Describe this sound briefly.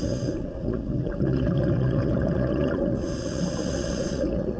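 Scuba diver breathing through a regulator underwater.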